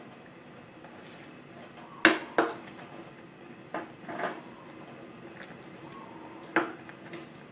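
A metal ladle stirring napa cabbage in an enamel pot of soup, knocking against the pot about five times. The loudest two knocks come close together a couple of seconds in, and another comes near the end.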